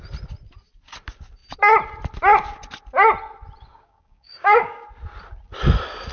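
Dog barking four times, each bark rising then falling in pitch, with a brief thump near the end.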